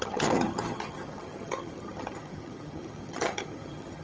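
A brief murmur of a voice, then a few light clicks and one sharp click near the end: wooden paintbrush handles knocking together as a tiny brush is picked out.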